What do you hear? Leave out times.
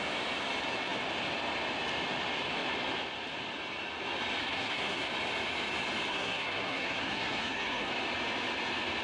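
Double-deck InterCity passenger train rolling past on the rails.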